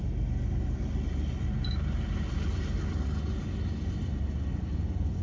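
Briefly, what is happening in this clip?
Steady low rumble of a long freight train of autorack cars rolling past.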